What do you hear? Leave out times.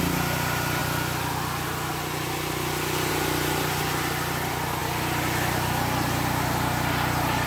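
Portable gasoline generator's small engine, cold-started on full choke, running steadily.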